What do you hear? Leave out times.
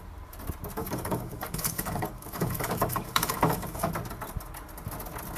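Domestic quails pecking at green onion and moving about on a wire-mesh cage floor: irregular sharp taps and scratches, some louder than others.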